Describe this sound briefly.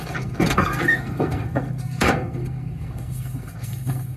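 Swapped-in engine of a 1937 Plymouth idling steadily with a low hum.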